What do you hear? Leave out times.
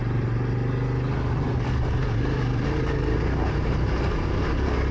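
Yamaha Ténéré 700's parallel-twin engine running under way on an off-road ride, its note shifting up and down with the throttle, with a few short knocks along the way.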